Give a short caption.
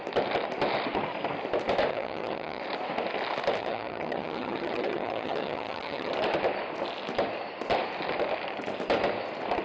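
New Year's Eve fireworks and firecrackers going off all over a town: a dense, unbroken barrage of overlapping bangs and crackling.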